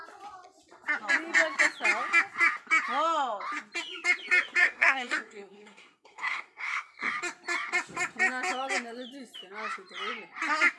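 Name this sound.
duck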